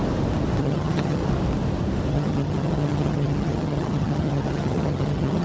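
Steady wind buffeting the microphone, with a rush of water underneath.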